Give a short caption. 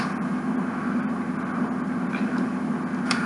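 Plastic Lego bricks clicking as small pieces are pried apart and fitted by hand: a handful of sharp, irregularly spaced clicks over a steady low background hum.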